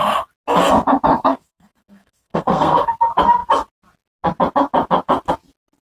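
Rhode Island Red hens clucking in runs of short, quick clucks, with a pause about one and a half seconds in.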